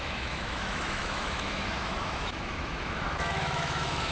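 Royal Enfield Classic 350 single-cylinder engine running at cruising speed, with steady wind and road noise. Its low engine note comes through more strongly about three seconds in.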